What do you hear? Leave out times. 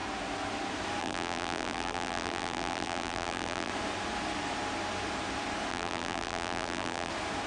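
Wahoo Kickr Headwind smart fan running up through its speed settings: the rush of air grows steadily louder and a motor whine rises in pitch in small steps.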